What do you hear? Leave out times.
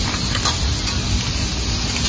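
Lobster tails sizzling on a hot teppanyaki flat-top griddle.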